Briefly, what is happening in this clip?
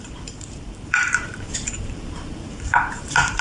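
A metal knife and a metal serving spatula clink and scrape against a glass baking dish while cutting through and lifting out a baked casserole. The sound is a string of short, irregular clinks and scrapes, sometimes several in quick succession, with pauses between them.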